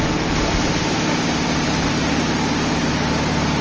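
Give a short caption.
Small cabin cruiser's petrol outboard motor running steadily under way, its low hum under a continuous rush of water and wind noise.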